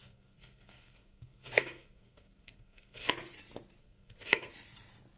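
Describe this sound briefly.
A crisp fried potato snack pulled apart by hand, its crust crackling in short bursts.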